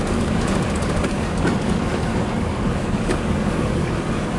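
Steady in-cabin noise of a vehicle driving at speed on a wet highway: a low rumble of engine and tyres with a hiss of road spray, and a couple of faint ticks.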